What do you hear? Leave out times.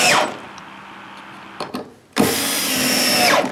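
DeWalt cordless drill/driver running screws into wood framing.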